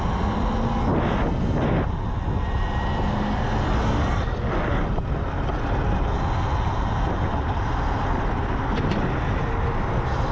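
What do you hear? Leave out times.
Steady wind and road noise from riding a Talaria Sting R MX4 electric dirt bike: air rushing over the rider-mounted mic, with tyre and drivetrain rumble underneath.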